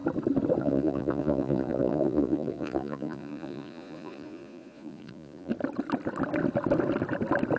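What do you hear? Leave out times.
Underwater breathing bubbles from a scuba diver's regulator.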